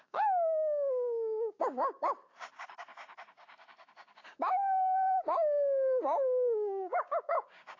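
A woman imitating a dog with her voice: a long howl falling in pitch, a quick burst of yips, about two seconds of rapid panting, then two more howls and a few short yips near the end.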